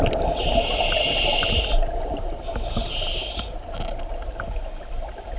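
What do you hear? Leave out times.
Scuba diver breathing through a regulator underwater: a hiss on each inhalation and a rushing gurgle of exhaled bubbles, about three slow breath cycles, over a steady hum.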